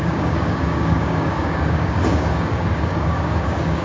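A vehicle engine running steadily with a low, even rumble.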